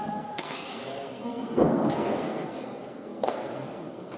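Pelota rally: the ball cracks off wooden paletas and slams against the court walls, about four sharp impacts a second or more apart, each ringing in the hall. Voices are heard over it, with one held call near the start.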